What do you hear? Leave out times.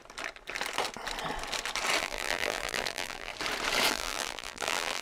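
Clear plastic sleeve crinkling and rustling as a rolled canvas is worked out of it by hand.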